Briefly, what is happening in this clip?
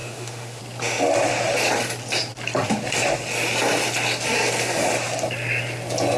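Close-miked chewing of a sauce-dipped cucumber slice.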